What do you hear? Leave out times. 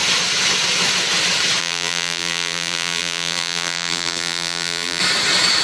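Multifunction chopper machine running steadily, driven by a belt from a small petrol engine, its rotor and engine making a loud continuous rushing hiss over an engine hum as material is chopped and blown out of the chute.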